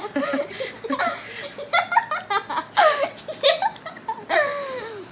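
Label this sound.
laughter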